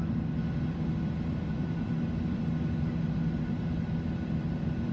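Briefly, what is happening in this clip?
Steady cabin noise inside a Boeing 737-800 climbing out after takeoff: the drone of its CFM56 jet engines and the rush of airflow over the fuselage, with a few faint steady tones over a deep hum.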